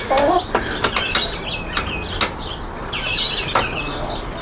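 Scattered sharp clicks and taps of metal parts and tools being handled as expansion slot cards are worked out of an old computer chassis, with birds chirping in the background.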